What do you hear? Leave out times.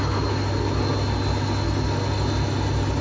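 Tormek T4 water-cooled sharpener running: its motor hums steadily as the grindstone turns, with an even hiss of a knife edge being honed on the wet stone at 4,000 grit.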